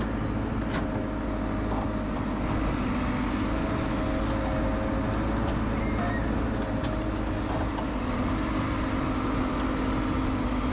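JCB backhoe loader's diesel engine running steadily while its backhoe arm digs. A higher tone comes and goes over the drone.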